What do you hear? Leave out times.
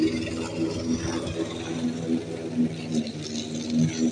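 Ride-on lawnmower engine running steadily as the mower drives.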